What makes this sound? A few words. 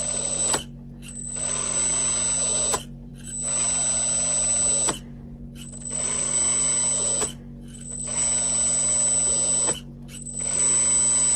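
hydraulic pump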